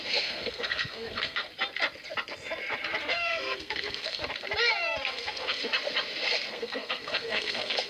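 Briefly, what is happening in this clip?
Chickens clucking in a steady run of short calls.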